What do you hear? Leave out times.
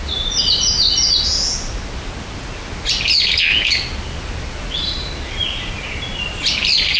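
Wild songbirds singing in woodland.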